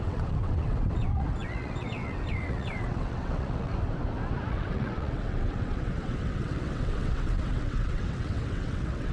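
Steady wash of small waves on a sandy beach with wind rumbling on the microphone. About one and a half seconds in, a bird gives a quick run of five or so short high chirps.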